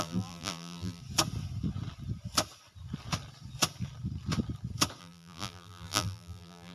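Bundles of cut rice stalks beaten by hand against wooden slatted threshing racks to knock the grain loose. There are sharp whacks about once a second at uneven intervals, from two workers striking in turn.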